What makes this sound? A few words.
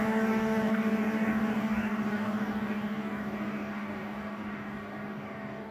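vehicle engine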